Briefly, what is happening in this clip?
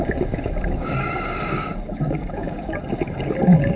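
Scuba regulator breathing underwater: six short hisses of the demand valve on inhalation, with exhaled bubbles gurgling steadily between them.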